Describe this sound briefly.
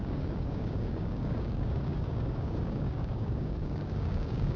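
Steady whirring hum of a camera-carrying quadcopter's motors and propellers, with wind rushing over its microphone.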